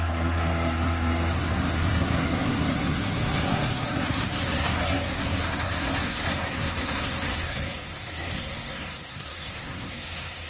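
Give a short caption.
Fendt tractor's diesel engine running steadily as it pulls a Krone round baler-wrapper through hay swaths, a steady low drone.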